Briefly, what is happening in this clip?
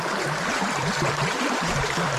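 Creek water rushing and gurgling steadily over shallow riffles.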